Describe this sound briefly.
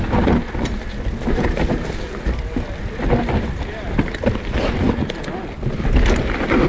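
Riding noise from an Orange P7 steel hardtail mountain bike descending a dirt forest trail: tyres rolling over dirt and roots, with constant rattles and knocks from the bike and a low wind rumble on the microphone.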